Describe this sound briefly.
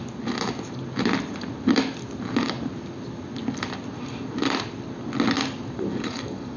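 Dry crunching as a pale lump of koksol is bitten and chewed.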